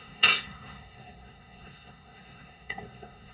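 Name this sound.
plasma lamp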